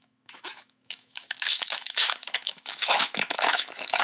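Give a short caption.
Wrapper of a trading card pack being torn open and crinkled.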